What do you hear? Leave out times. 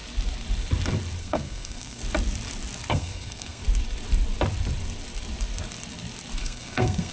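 Food sizzling and frying on the flat-top of a 17-inch Blackstone griddle, a steady hiss broken by scattered sharp clicks and knocks.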